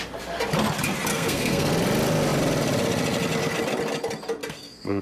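Briggs & Stratton 8 HP I/C single-cylinder engine pulled over with its recoil starter: it turns over with a rising then falling pitch for a few seconds and winds down without starting, with a few short knocks near the end. The engine won't start, and the owner expects its carburettor needs cleaning.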